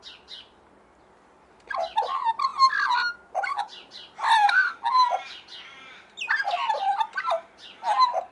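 Australian magpie singing: after one faint short note about half a second in, a string of loud, varied warbling phrases with short gaps between them.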